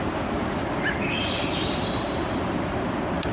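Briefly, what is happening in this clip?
Steady outdoor background hiss in a grassy meadow.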